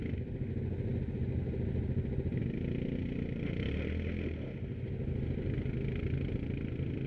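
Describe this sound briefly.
Yamaha Grizzly 700 ATV's single-cylinder four-stroke engine running steadily under way.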